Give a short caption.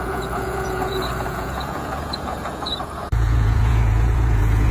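Diesel engines of earthmoving machinery running with a steady low rumble.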